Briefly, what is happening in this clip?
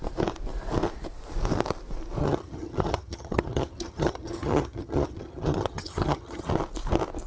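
Close-miked chewing of crushed ice dusted with matcha powder: a steady run of rapid, crisp crunches as mouthful after mouthful is bitten.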